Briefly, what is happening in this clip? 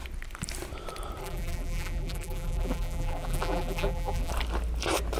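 Close-miked chewing of a large lettuce-topped burger: soft crunches and wet smacking clicks.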